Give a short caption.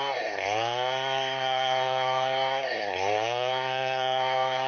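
Chainsaw at full throttle ripping a mahogany log lengthwise along the grain.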